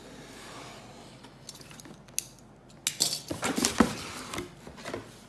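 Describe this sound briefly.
Cardboard mailer box being handled and opened on a table: a few light clicks and a soft rustle.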